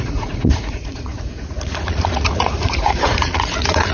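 A dog eating dry kibble from a stainless steel bowl: a run of small crunching clicks as it chews and nudges the pellets. A single dull thump, the loudest sound, comes about half a second in.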